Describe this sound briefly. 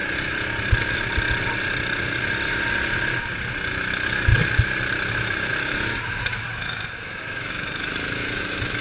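Sodi RX7 rental kart engines racing, heard onboard: a steady engine note whose pitch climbs as the kart accelerates out of corners and drops off as it lifts, with a close pack of other karts running alongside.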